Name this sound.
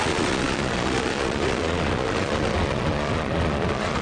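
jet aircraft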